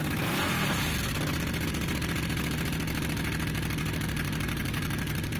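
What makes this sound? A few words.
motorcycle exhaust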